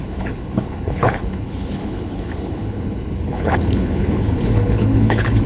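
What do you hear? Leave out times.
A man gulping milk from a carton, with swallowing and mouth clicks.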